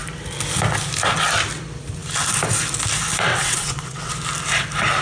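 A long knife slicing between the bones of smoked pork spare ribs on a wooden cutting board. Several sharp knocks of the blade hitting the board are heard, the loudest about three and a half seconds in.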